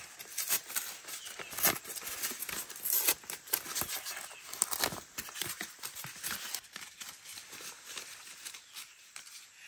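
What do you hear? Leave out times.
Paper rustling and crinkling as an airmail envelope is opened and banknotes are handled.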